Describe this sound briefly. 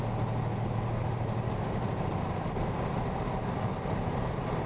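Steady drone of a heavy tractor-trailer's diesel engine and road noise heard inside the cab at highway speed, the low engine hum shifting in pitch a few times as engine speed changes.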